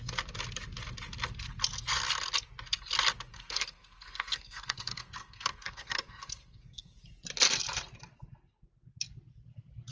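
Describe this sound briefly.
Irregular clicks, taps and rattles of a precision screwdriver, small screws and plastic and metal parts being handled as the bare chassis of an all-in-one computer is taken apart.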